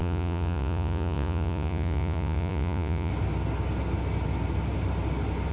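Komatsu hydraulic excavator's diesel engine running steadily as a low, even drone, heard from the cab while the machine holds a loaded bucket of overburden.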